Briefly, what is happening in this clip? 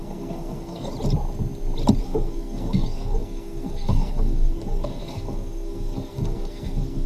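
Muffled knocks, bumps and water slapping against a fishing kayak's hull while a fish is fought and reeled in.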